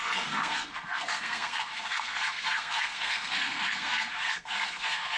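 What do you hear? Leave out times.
Fork whisking batter in a paper bowl: quick, steady scraping strokes of the tines through the batter and against the bowl, with a few brief pauses.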